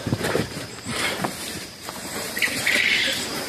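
Outdoor ambience with a steady, high-pitched insect trill, plus a few faint knocks and rustles and a short brushing noise about two and a half seconds in.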